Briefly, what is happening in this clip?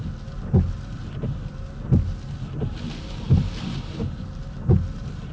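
Windshield wipers of a 2005 BMW X5 E53 sweeping at a steady pace.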